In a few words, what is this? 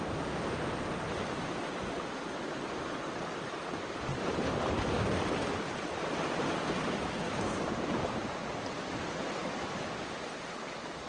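waves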